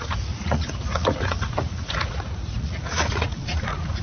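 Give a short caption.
A hand-held non-scratch scouring pad scrubbing window glass, in short irregular rubbing strokes that loosen the dirt.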